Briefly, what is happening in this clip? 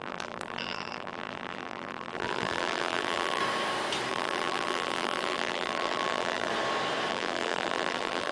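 LL-302 robot vacuum cleaner: a few short beeps as its control button is pressed.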